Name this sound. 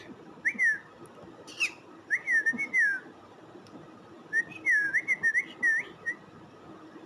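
conure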